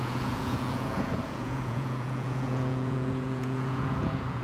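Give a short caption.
Single-engine aerobatic monoplane's propeller and piston engine droning at a steady pitch as the aircraft climbs vertically and tumbles.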